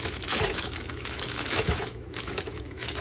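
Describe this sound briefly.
Clear plastic bags crinkling and rustling as they are handled, in irregular crackles.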